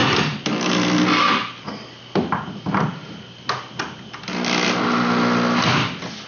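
Handheld power drill running in short bursts against a wooden board: a brief run at the start, another about half a second in, then a longer run of about a second and a half near four and a half seconds in, with small handling clicks between.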